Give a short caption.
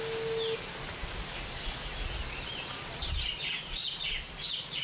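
Small birds chirping in quick, repeated short calls over a steady outdoor background hiss.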